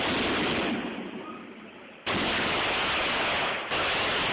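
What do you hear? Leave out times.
A dense, continuous barrage of firecrackers and ground fireworks going off, a loud crackling clatter of rapid bangs.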